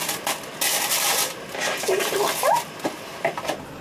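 White tissue packing paper rustling and crinkling as it is handled, with a few light knocks.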